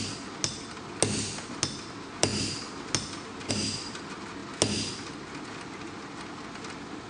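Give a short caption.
Hammer blows driving a Timken bearing race down into a front hub.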